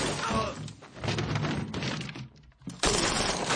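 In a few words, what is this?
gunfire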